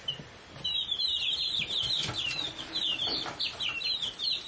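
Bantam chicks peeping: a steady stream of short, high peeps, several a second, picking up about half a second in.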